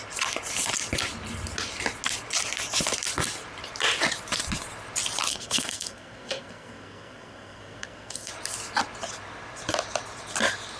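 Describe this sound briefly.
Trading cards being flipped through by hand and handled with a clear plastic sleeve: soft, irregular rustles, flicks and clicks of card stock and plastic.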